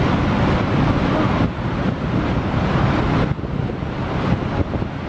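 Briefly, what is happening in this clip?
Water pouring through a dam's open spillway gates and crashing into the pool below: a loud, steady rushing roar, with wind on the microphone.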